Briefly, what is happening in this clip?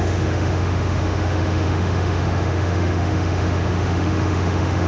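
Steady low drone of a ship's engine room, heard from inside the crankcase of the stopped main engine. A constant deep hum carries a fainter steady tone above it, from the engine-room machinery that keeps running during the inspection.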